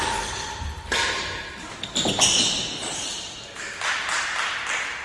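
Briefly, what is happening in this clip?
A real tennis rally.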